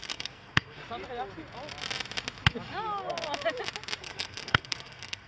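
Fireworks going off: three sharp cracks, about two seconds apart, with a spell of crackling around the middle.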